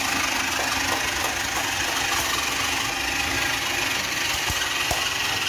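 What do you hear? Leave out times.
Electric meat grinder running steadily, grinding chicken breast, over the constant hum of a ship's machinery.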